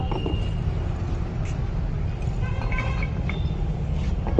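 Steady street traffic rumble, with one sharp knock of glass goli soda bottles being handled near the end.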